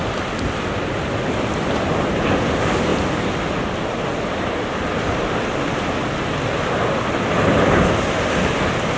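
Sea surf washing against the foot of a rocky cliff, a steady rushing with wind buffeting the microphone; the wash swells briefly about seven and a half seconds in.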